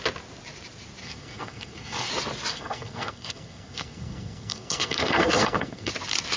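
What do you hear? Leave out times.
Paper pages of a spiral-bound manual being turned and handled: several short rustles with sharp clicks and taps between them.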